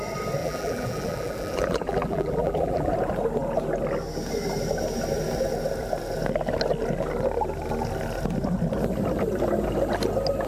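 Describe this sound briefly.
Muffled underwater sound picked up through a dive camera's housing: a dense, steady gurgling rumble with a low hum beneath it.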